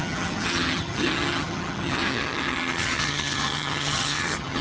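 Monster truck engine revving in short blips, then held at high revs for about two seconds before dropping off near the end.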